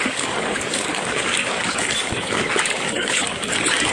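Kayak paddles dipping and splashing in the water at irregular moments, over a steady swish of water along the hull.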